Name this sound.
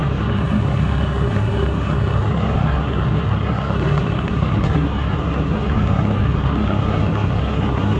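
engine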